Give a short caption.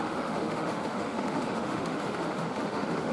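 Model railway goods train running on the track, its wheels clattering over the rail joints.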